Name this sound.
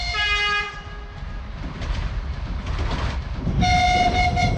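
electric train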